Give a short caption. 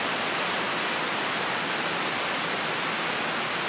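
Steady rain falling, an even hiss that neither builds nor fades.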